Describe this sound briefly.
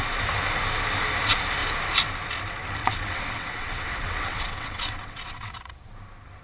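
Airflow rushing over a GoPro HD Hero mounted on a ParkZone Radian RC glider in flight: steady wind noise with a heavy low rumble of air buffeting the microphone.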